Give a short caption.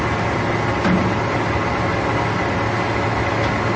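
Steady machine hum of a large engine lathe, with several steady tones. A few light clicks and knocks come through as the tailstock handwheel is worked.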